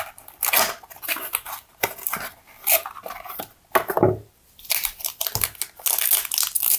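Small cardboard trading-card box being opened and handled, with scattered scrapes and taps. From about four and a half seconds in, a foil 2021 Topps 206 card pack crinkles and tears as it is ripped open.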